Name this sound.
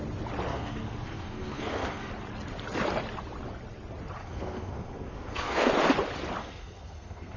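ocean waves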